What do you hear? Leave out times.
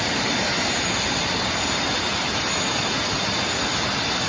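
Night insects keep up a steady high-pitched chirring.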